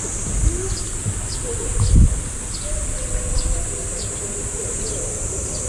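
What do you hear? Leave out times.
A steady high-pitched insect drone.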